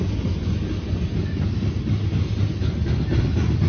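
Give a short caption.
Freight cars rolling past on steel rails: tank cars, covered hoppers and boxcars making a steady rumble, with wheels clicking over the rail joints.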